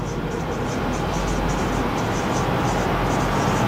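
Marker pen writing on a whiteboard: a steady faint rubbing with short, high squeaks at the pen strokes, several a second.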